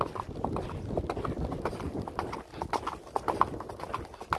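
Hoofbeats of a horse cantering on a dirt track: a quick, uneven run of clops.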